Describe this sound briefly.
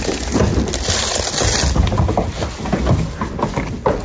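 Goats eating crushed corn at feed: scattered crunching clicks and knocks over a low, noisy background.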